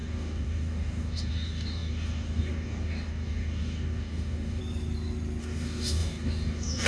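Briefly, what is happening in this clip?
A few short, high animal calls over a steady low hum.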